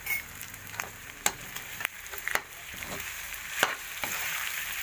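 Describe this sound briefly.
Pork pieces sizzling in hot oil in a metal wok, with a metal spatula scraping and clicking against the pan as the meat is stirred.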